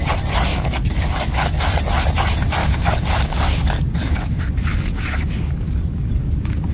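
Fingers stirring and rubbing dry, grainy fishing groundbait in a stainless steel bowl, the grains scraping against the metal in a quick run of short strokes that thin out near the end.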